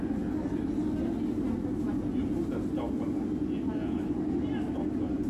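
Steady rumble and hum of an MRT train running, heard from inside the carriage, with faint voices in the background.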